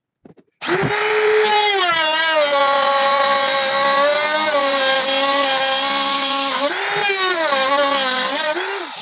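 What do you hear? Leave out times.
A hand-held router running along the edge of a wooden pizza peel in three long stretches, a high whine whose pitch sags and recovers as the bit cuts into the wood, with scattered clicks and knocks between the runs.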